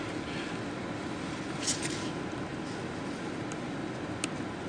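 Steady hum of the truck's HVAC blower fan, which is stuck on and will not shut off. A few sharp taps of a stylus on a scan tool's touchscreen sound over it: a quick cluster about two seconds in, then single taps near the end.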